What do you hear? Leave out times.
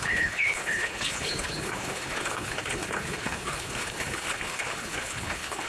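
Steady rain falling on pine forest foliage and needle litter, a dense even patter of drops.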